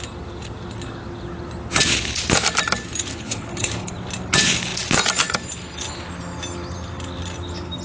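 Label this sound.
rifle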